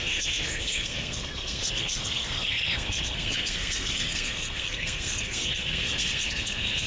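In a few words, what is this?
budgerigar flock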